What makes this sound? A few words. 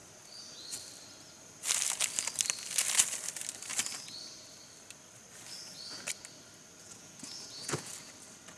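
forest ambience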